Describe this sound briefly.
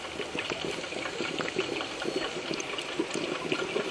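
Underwater ambience picked up through a dive camera's housing: a steady watery hiss dotted with many small crackling clicks.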